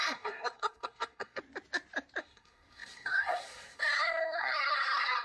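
A young child crying: a wail, then a run of quick sobbing catches of breath, about eight a second, then a long held wail near the end.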